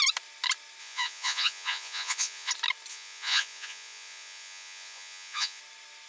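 Light clicks and taps, a dozen or so in the first four seconds and a few more later, from small wires and parts being handled on an FPV drone frame during wiring.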